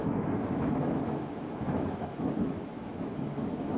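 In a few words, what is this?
thunder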